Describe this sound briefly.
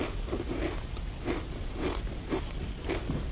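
Ice crunching and chewing: teeth biting into a frozen block of matcha ice and grinding it.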